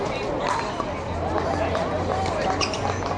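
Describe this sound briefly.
Many people talking at once across the pickleball courts, with sharp pocks of paddles striking plastic pickleballs scattered throughout.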